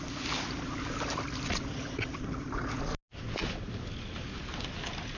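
Wind on the microphone and water moving around a kayak, a steady low rumble, with three sharp knocks and a brief drop to silence just past halfway.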